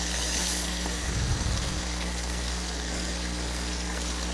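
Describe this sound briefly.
A small stream of water running over stony ground, a steady trickle, with a few brief low rumbles.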